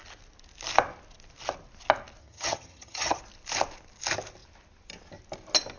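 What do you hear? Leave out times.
Kitchen knife chopping green onions on a wooden cutting board.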